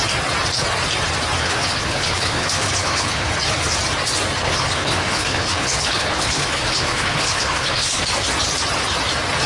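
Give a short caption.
Steady rain falling: an even hiss with many separate close drops splashing throughout.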